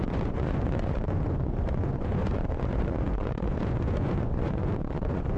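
Loud, steady wind buffeting on a body-worn action camera's microphone, a constant low rumble.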